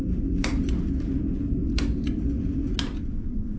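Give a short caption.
Steady low rumble of the ferry underway, heard inside the cabin, with sharp clicks of light switches being pressed.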